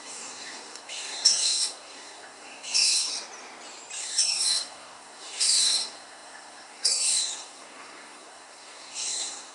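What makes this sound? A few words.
owl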